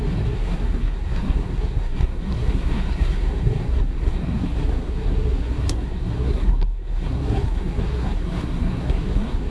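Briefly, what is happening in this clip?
Heavy rain beating on a moving car's roof and windshield over road noise, heard from inside the cabin.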